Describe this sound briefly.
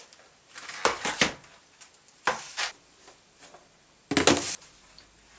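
Kitchen tap running into a stainless steel sink in long bursts as leafy greens are rinsed under it, after a few short clicks and knocks of handling.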